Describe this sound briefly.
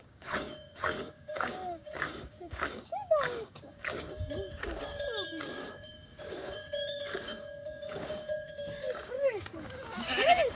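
A sheep being milked by hand into a metal pot.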